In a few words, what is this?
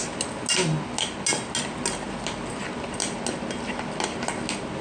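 mixing bowl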